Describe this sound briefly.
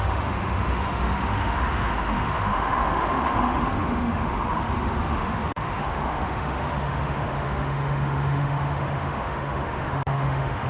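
Steady low hum of idling vehicle engines under a hiss of outdoor ambient noise. The pitch of the hum shifts at a few points.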